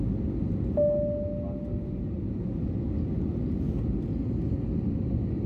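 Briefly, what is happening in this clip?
Jet airliner cabin noise on the approach to landing: a steady, loud, deep rumble of engines and airflow.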